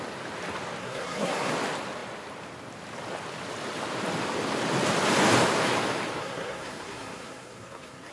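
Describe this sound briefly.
Ocean surf.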